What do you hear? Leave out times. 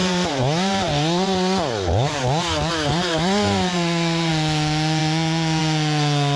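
Two-stroke chainsaw running hard while cutting a dry cedar tree.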